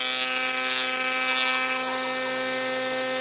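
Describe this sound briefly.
Combination planer-thicknesser running with a steady whine as its cutterhead planes pine boards.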